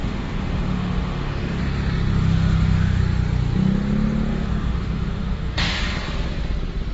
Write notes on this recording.
Next to the factory, traffic sound